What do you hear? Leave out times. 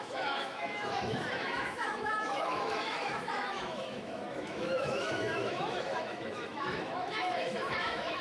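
Chatter of several people talking over one another, overlapping voices of spectators close to the touchline at a youth football match.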